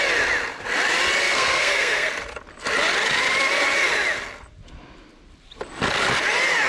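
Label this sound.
chainsaw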